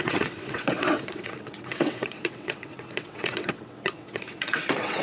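Handling noise: irregular light clicks and taps, with a few sharper ones, from the mini mill's table area being handled.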